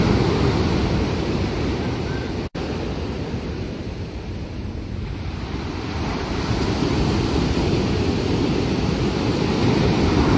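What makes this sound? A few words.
ocean waves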